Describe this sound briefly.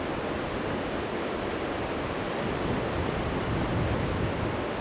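Steady wash of ocean surf breaking, an even noise with a slowly swelling low rumble.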